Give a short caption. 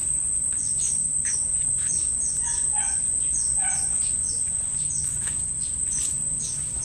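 Birds chirping over a steady high insect drone.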